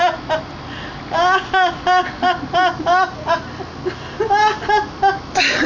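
An elderly woman laughing uncontrollably: runs of rapid high-pitched 'ha' pulses, about three or four a second, broken by short pauses, with a breathy burst near the end.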